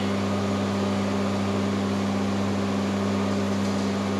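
A machine running with a steady, unchanging hum.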